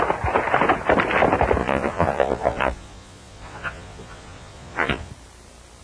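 Hoofbeats of several horses setting off, a rapid, uneven clatter of hooves that cuts off suddenly about three seconds in. A few faint knocks and one sharper knock follow near the five-second mark.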